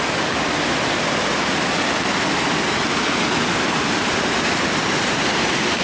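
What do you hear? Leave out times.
River Calder running high and fast over a stone weir.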